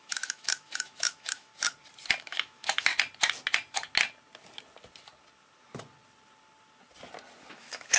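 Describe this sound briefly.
Clicks, taps and rattles of hands handling a Mac Allister MSAG1010 angle grinder's plastic housing, in uneven clusters of quick clicks. A faint steady tone runs underneath.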